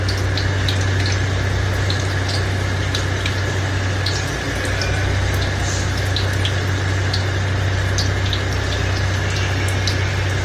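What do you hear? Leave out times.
Vegetable fritters deep-frying in a wok of hot oil: a steady bubbling sizzle with scattered small crackles and pops, over a steady low hum.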